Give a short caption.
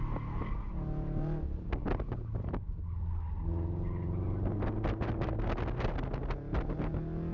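2016 Scion FR-S's 2.0-litre flat-four engine, fitted with Tomei unequal-length headers and a Manzo cat-back exhaust, revving up and falling back over and over as the car accelerates and slows between cones. It is heard from inside the cabin, with tires squealing through the turns.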